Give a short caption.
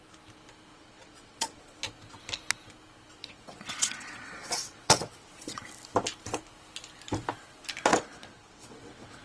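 Scattered light clicks, small metal clinks and a few short scraping rustles from tiny machine screws being driven with a precision screwdriver into a metal robot chassis, and small parts being handled.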